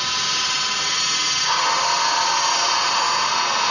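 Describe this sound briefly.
CK210B small CNC lathe turning a metal bar: a steady high-pitched whine from the spindle and drive, with the hiss of the cutting tool.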